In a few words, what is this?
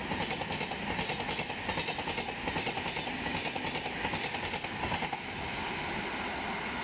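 train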